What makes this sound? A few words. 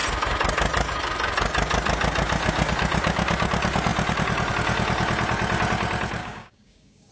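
tractor engine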